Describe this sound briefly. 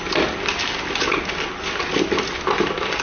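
Black plastic nursery polybag crinkling and crackling as hands peel and tear it away from a root ball of soil and rice husk.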